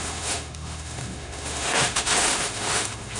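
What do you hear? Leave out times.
Plastic packaging crinkling and rustling as plastic-wrapped clothes are pulled from a poly mailer bag, with a few sharper crackles.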